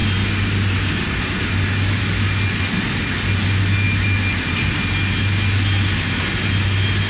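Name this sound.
machinery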